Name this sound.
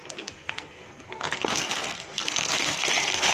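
plastic bag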